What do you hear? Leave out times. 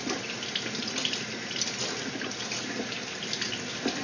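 Kitchen tap running steadily into a stainless-steel sink as pieces of saltfish are rinsed under the stream, with irregular splashes and light knocks as the fish is handled.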